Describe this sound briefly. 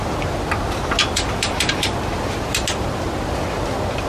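Hand socket ratchet and torque wrench clicking in short bursts of two to five clicks as a small bolt on the cylinder head is run down and torqued to 10 Nm.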